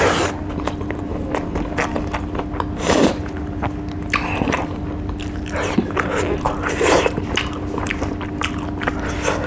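Close-miked eating of rice with dry fish by hand: loud wet smacking bursts as handfuls go into the mouth, the biggest at the start and about three seconds in, and chewing with many small wet clicks between them.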